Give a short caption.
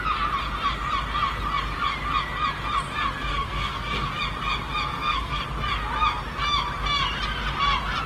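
A flock of geese honking, many short overlapping calls in a continuous chorus.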